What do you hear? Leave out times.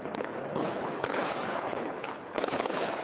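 Aerial fireworks going off without a break.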